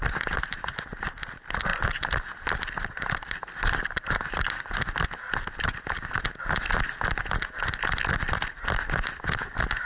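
Quick, uneven footfalls of a runner going downhill on a rocky dirt path covered in dry leaves: each stride lands with a thud and a crunch of leaves and gravel. The steps are picked up close through a chest-harness camera that jolts with every stride.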